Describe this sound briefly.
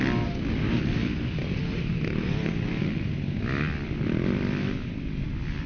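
Motocross dirt bikes revving hard as they ride past on a dirt track, their engine pitch rising and falling with the throttle as they take jumps and bends.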